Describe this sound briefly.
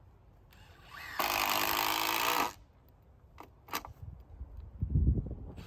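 Milwaukee cordless impact driver driving screws into 2x4 lumber.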